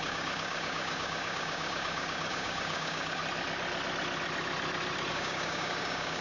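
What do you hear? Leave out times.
John Deere 110 tractor loader backhoe's diesel engine running steadily at high idle, warming up after a cold start.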